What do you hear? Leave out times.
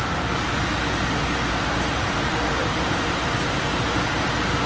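Trenitalia E652 electric locomotive pulling a container freight train slowly away: a steady hum from the locomotive that swells as it draws past.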